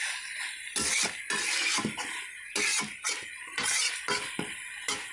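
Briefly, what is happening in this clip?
Metal spatula stirring mutton kasha in a kadai, a run of irregular clinks and scrapes against the pan over a faint sizzle, as the simmering meat is checked for doneness.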